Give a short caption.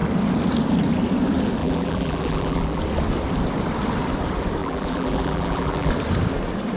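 Shallow mountain creek rushing over rocks in a riffle, a steady rushing noise, with wind buffeting the microphone.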